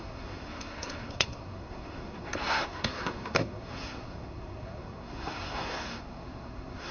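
A lighter clicks once, sharply, about one and a half seconds in as the brass Optimus SVEA 123R petrol stove is being lit for priming, followed by a few brief rubbing and handling noises on the stove, over a steady low background hiss.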